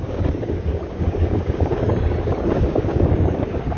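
Steady rumble of a car ferry under way, with wind buffeting the microphone and water rushing past the hull.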